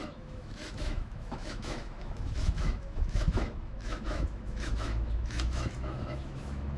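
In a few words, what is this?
scraping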